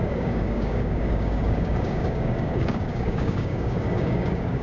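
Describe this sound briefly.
A Scania K94UB bus under way: its 9-litre six-cylinder Scania DC9 diesel and ZF 5HP590 automatic gearbox running, with heavy road rumble and rattles.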